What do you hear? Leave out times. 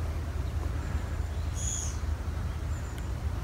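Wild birds calling in the riverside trees.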